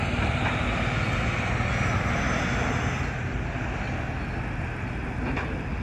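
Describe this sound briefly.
Urban road traffic: a steady low rumble.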